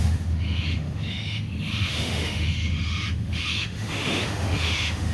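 Birds calling in short, harsh bursts that repeat about every half second, over a steady low rumble.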